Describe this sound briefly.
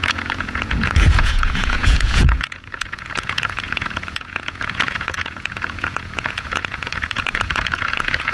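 Dirt bike ridden along a wet, sandy trail, heard from a camera on the rider: a dense pattering crackle.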